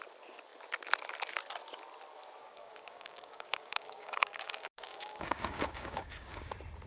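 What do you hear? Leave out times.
Cardboard packaging being opened by hand: packing tape cut and torn, flaps and card rustling and crinkling, with many short sharp scrapes and clicks.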